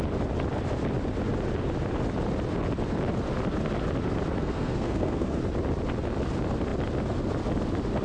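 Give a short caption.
Steady low rush of wind and road noise from a car driving at highway speed, with wind buffeting the microphone.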